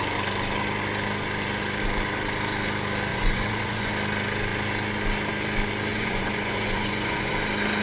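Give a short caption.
Walk-behind gas lawn mower engine running steadily while mowing grass, with a few sharp knocks.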